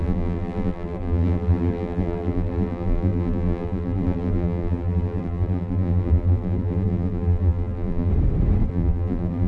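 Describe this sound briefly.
A car driving, heard from inside the cabin: a steady, low engine and road-noise rumble that stays even throughout.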